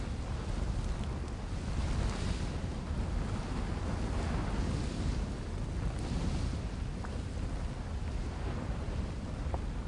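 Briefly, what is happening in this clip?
Erupting lava fountain at a volcanic fissure: a loud, continuous deep rumbling rush of churning, spattering lava that swells and eases at irregular intervals.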